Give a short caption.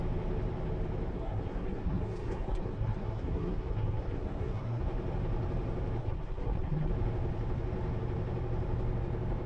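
Inside the cab of a Kenworth W900L semi truck on the move: the diesel engine drones steadily with road noise.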